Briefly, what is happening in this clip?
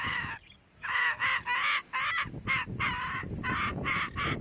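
Umbrella cockatoo calling.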